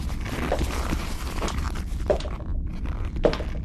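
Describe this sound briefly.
Slow footsteps of leather dress shoes on a hard floor.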